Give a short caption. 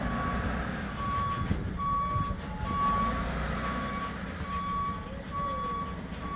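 A box truck's reversing alarm beeps at a steady pace over the low running of its diesel engine as the truck backs toward a ferry's loading ramp.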